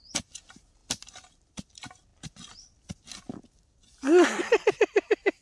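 Digging spade chopping into forest soil and roots while a wild yam is dug out, in a series of sharp knocks about two a second. Near the end a louder pitched call breaks into a quick run of about nine short pulses.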